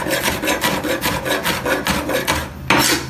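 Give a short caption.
Chef's knife cutting a tomato on a bamboo cutting board.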